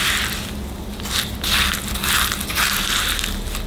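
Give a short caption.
Silicone spatula stirring diced strawberries with granulated sugar in a glass bowl.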